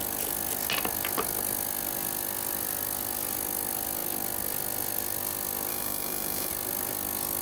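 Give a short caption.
A few sharp clicks and taps of small metal reel parts and tools being handled during baitcasting reel maintenance.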